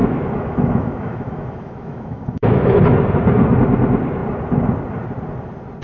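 Thunder: two claps, one at the start and one about two and a half seconds in, each rumbling and fading away.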